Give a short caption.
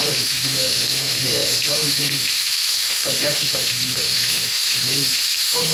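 Meat sizzling on the grate over glowing charcoal in a kettle grill: a steady crackling hiss. A low voice comes and goes underneath.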